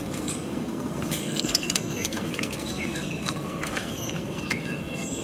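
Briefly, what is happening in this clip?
Outdoor forest ambience.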